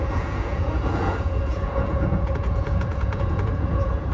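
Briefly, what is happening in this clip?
Electric train motor whine on a JR East E233-8000 series, heard from the driver's cab, sinking slowly in pitch as the train slows into a station, over a steady rumble of wheels on rail. A few sharp knocks come from the wheels over rail joints.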